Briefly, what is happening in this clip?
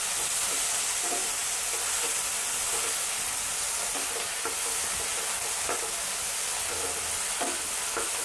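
Coriander leaves, tomatoes and shallots frying in oil in a nonstick pan, sizzling with a steady hiss while a wooden spatula stirs them, with scattered soft knocks and scrapes of the spatula against the pan.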